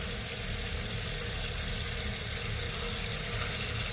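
Kitchen faucet pouring a thin stream of water onto a dried resurrection plant in a copper mug, filling the mug: a steady, even splashing hiss.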